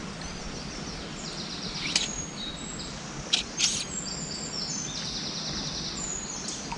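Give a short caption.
Songbirds singing: high, quickly repeated notes in short stepped phrases, in two long spells. A few brief rustling knocks cut through.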